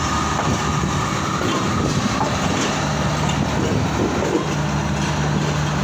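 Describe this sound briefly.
Passenger train rolling along the track, heard from its open doorway: a steady rumble of wheels on rails.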